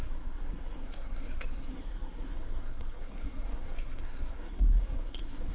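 A person sipping an iced coffee drink through a straw and swallowing, with faint scattered mouth clicks over a steady low rumble. A low thump comes about four and a half seconds in.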